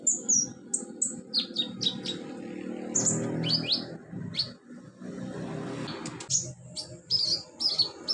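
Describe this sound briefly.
Caged sunbird (konin, 'kolibri ninja') singing: fast runs of thin, high-pitched chirps and trills.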